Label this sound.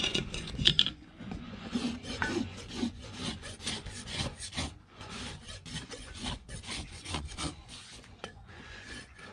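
hoof rasp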